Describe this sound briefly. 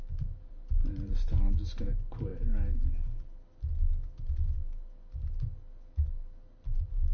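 Computer keyboard typing: a run of keystrokes.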